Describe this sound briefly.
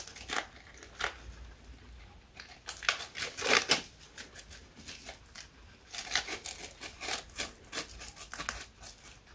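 Guinea pigs biting and tearing crisp iceberg lettuce leaves.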